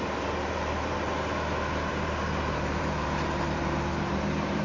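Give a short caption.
Diesel engine of an older Fendt tractor running steadily as the tractor drives over a heap of chopped grass silage, rolling it down.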